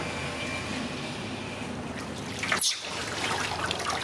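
Water trickling and dripping into a large aluminium basin while a baby macaque is washed, turning to busier splashing in the second half as water is poured over the monkey into the basin. A brief sharp sound comes just before three seconds in.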